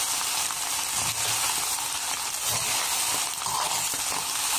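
Fried rice sizzling in a wok as it is stir-fried, with a metal spoon scraping and clicking against the pan as it is stirred.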